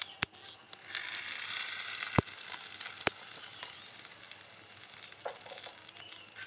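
Hot mustard-oil tadka with dried red chillies, curry leaves and mustard seeds poured onto kadhi, sizzling as the oil hits it and fading away over several seconds. A few sharp clicks sound over it.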